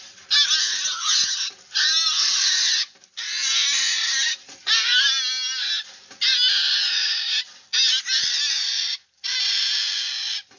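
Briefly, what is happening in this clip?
Black puppy screaming and yelping while held under a hand pump's running water for a bath.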